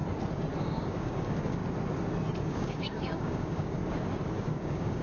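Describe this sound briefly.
Steady airliner cabin drone in flight.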